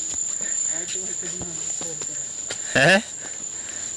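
A steady, high-pitched insect trill, with faint voices in the background and a short spoken word near the end.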